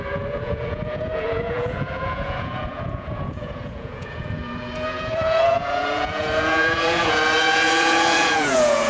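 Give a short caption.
Formula One car engine at high revs, its pitch rising and falling with the throttle and gear changes.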